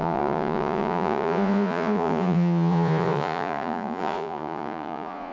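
Ferrari F430's 4.3-litre V8 engine pulling under acceleration, its note rising steadily for about two seconds, then falling in pitch as the throttle comes off and the revs drop.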